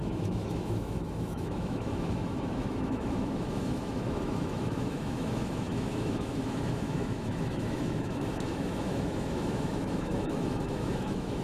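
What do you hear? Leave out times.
Steady road noise inside a moving car: a deep, even drone of tyres on wet pavement and the engine, unchanging throughout.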